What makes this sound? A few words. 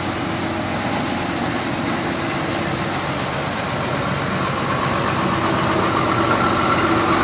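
truck engine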